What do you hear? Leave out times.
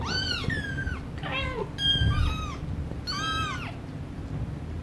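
Young kittens meowing over and over.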